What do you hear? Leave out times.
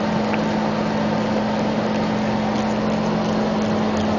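Cat licking a hard lollipop: faint, irregular wet clicks of its tongue on the candy over a steady hum and hiss.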